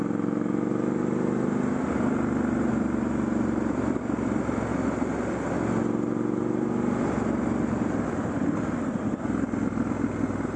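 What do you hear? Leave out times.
Triumph Scrambler 1200 XE's 1200 cc parallel-twin engine pulling the bike along, its pitch climbing under throttle and dropping back at each gear change or roll-off, several times over, with steady wind and road noise underneath.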